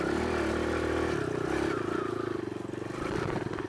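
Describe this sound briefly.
Kawasaki KLX110 pit bike's small air-cooled four-stroke single-cylinder engine running.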